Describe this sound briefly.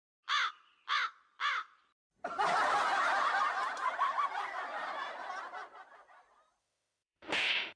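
Three short calls, each falling in pitch.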